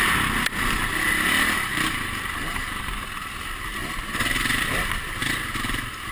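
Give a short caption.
Dirt bike engine running and revving, its pitch rising and falling as the throttle opens and closes, over a steady rushing hiss.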